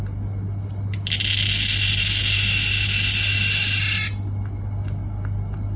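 A cicada buzzing for about three seconds, starting abruptly about a second in and cutting off suddenly, over a steady high insect drone and a low electrical hum.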